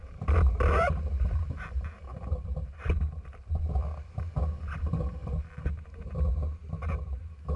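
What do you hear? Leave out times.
Water splashing and sloshing around a small trimaran's hulls and the waders' legs as the boat is pushed out of the shallows onto the sand, over a low buffeting rumble.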